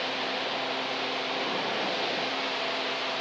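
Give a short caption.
Steady drone and hiss of a single-engine propeller plane's engine and propeller, heard in the cabin during the climb after takeoff, with power and propeller pulled back to a climb setting.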